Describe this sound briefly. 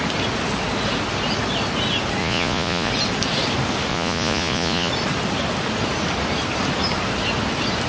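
Steady rainfall on garden foliage, with birds giving short scattered calls throughout.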